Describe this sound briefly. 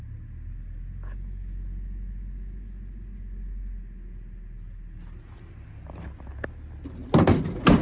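Cab door of a pickup truck being shut.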